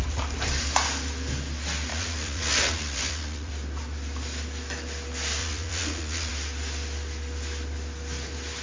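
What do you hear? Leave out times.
Scattered knocks and scrapes of a plastic laundry basket on a wooden floor as a baby monkey climbs on it and pushes it, over a steady low hum.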